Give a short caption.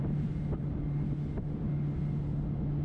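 Small open motorboat's engine running steadily under way.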